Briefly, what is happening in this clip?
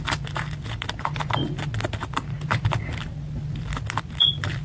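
Clear slime being stretched, squeezed and pressed by hand, making irregular soft sticky clicks and pops.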